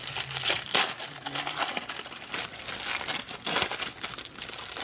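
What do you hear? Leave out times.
Foil wrapper of a toaster-pastry pouch crinkling and tearing as it is peeled open by hand: a dense, irregular run of crackles.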